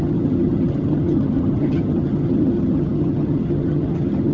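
Steady in-flight cabin noise of a Boeing 737-800, heard inside the cabin: a dense, low, even rush of airflow and its CFM56-7B engines.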